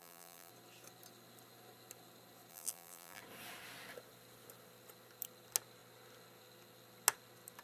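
Scattered small plastic clicks and a soft rustle of handling as a replacement foot mount and rubber foot are pressed into the plastic base of a Fitbit Aria bathroom scale, with the sharpest click near the end.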